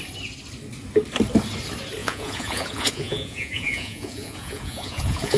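Small wooden boat moving on a calm river: low water noise against the hull, two hollow knocks about one and a half seconds in, and a few bird chirps. The water noise grows louder near the end.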